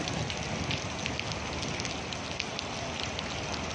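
Steady rushing noise of a river in flood running high after heavy rain, with many small scattered ticks of rain falling over it.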